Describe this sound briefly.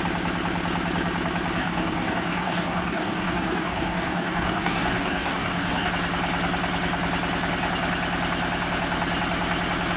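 A small engine running steadily with a fast, even beat. Its pitch and tone change abruptly several times.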